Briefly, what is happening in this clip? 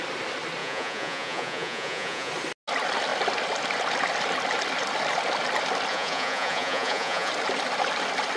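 Steady rushing of running water, with a few faint ticks.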